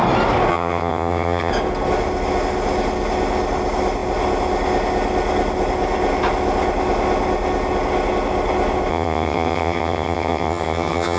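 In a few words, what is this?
train car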